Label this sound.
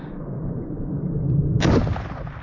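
gunshot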